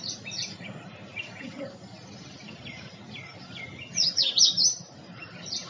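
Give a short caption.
Small birds chirping: runs of rapid, short high chirps that come and go.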